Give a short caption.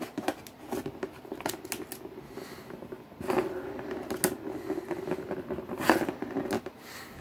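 A kitten batting a ball around the plastic track of a round cardboard scratcher toy.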